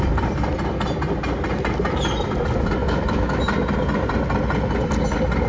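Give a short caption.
Tracked excavator driving along a gravel road, its diesel engine running steadily with faint clicks and clanks from the steel tracks. It grows gradually louder as the machine comes closer.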